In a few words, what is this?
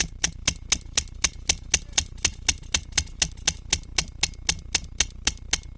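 paintball gun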